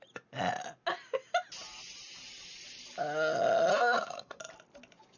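A steady hiss lasting about a second and a half, then a man's long burp of about a second.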